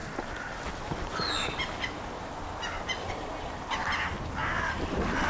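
Crows cawing in harsh alarm calls at intervals: the flock mobbing a fox that has caught one of them.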